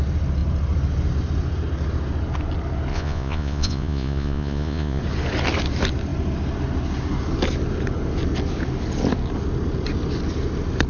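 A vehicle engine idles steadily with a low rumble. Over it come short rustles and clicks of the rolled vinyl tarp and the bungee cord being handled and hooked, several times.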